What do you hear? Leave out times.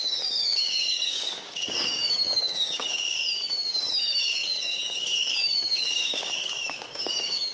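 Fireworks set off at ground level, sending up whistling shots.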